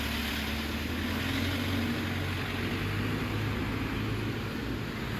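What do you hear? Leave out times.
Roadside traffic: the engines of a heavy tanker truck and passing cars running close by, a steady low rumble throughout, with voices mixed in.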